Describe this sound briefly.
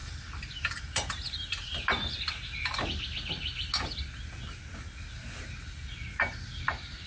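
Scattered light metallic clicks and taps of bolts being handled and threaded by hand into a steel wheel-hub adapter, over a low steady background hum.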